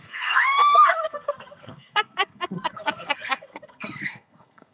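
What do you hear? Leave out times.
Farmyard poultry calling.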